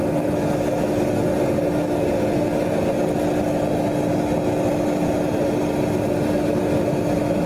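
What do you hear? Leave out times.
Hydraulic press power unit running steadily: a continuous machine hum with one strong steady tone.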